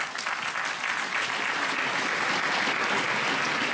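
Large audience applauding; the clapping swells over the first second or two and then holds steady.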